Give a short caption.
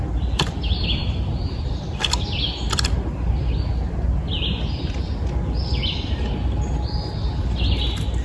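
Pileated woodpecker pecking and chiselling into a wooden landscape timber while digging out an ant nest to feed: irregular sharp knocks on wood, some in quick runs.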